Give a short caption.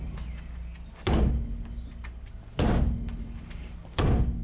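Kicks against the tyre of a Holden Commodore's stuck alloy wheel.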